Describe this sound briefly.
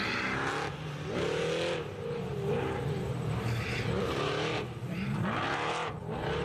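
Engines of several off-road race trucks (ProLite and Thunder Truck classes) racing, revving up and down with the pitch rising and falling again and again as they accelerate and shift.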